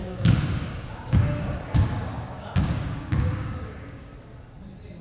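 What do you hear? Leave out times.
Basketballs bouncing on a hardwood gym floor.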